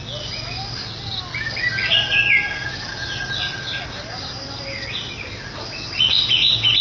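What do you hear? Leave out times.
Orange-headed thrush singing.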